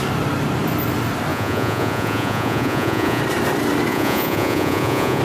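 Street traffic with a vehicle engine running, growing slowly louder toward the end.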